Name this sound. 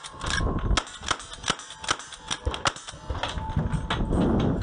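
gunshots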